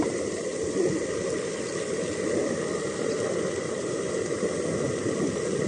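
Broccoli, mushrooms and onion sizzling and steaming on a hot cast iron pan, a steady, dense sizzle.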